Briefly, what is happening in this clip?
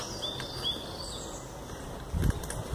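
Metal hand tools clicking and knocking on the intake manifold bolts of a BMW 320d E46 as the manifold is unbolted.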